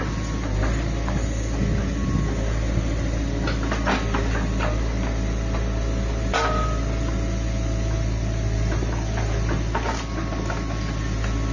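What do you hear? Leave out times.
Kobelco mini excavator running steadily while its grapple loads debris into a dump truck.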